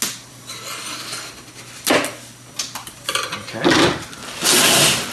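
A large cardboard box being handled by hand: a click, then a sharp knock about two seconds in, a bump near four seconds and a rustling scrape of cardboard near the end as the lid is worked loose.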